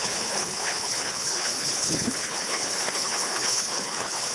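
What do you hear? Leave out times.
Mallards and feral pigeons crowding together to feed on scattered grain: a steady, dense pattering of pecking and fluttering wings.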